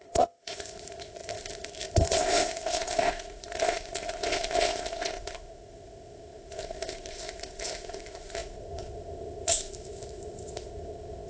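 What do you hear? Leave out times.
A paper sleeve holding a bundle of wooden skewers rustling and tearing as the skewers are pulled out, with a few sharp clicks from the wooden skewers knocking together.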